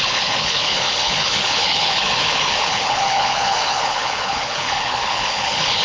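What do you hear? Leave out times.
Hand-held hair dryer blowing steadily with a thin motor whine, drying a wet Pekingese puppy's coat.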